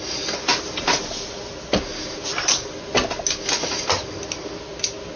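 About eight sharp metallic clicks and light knocks, irregularly spaced, as a brass cartridge case is handled in the shell holder of a MEC Marksman single-stage reloading press to seat a bullet. A steady low hum runs underneath.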